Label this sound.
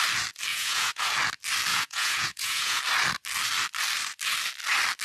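velcro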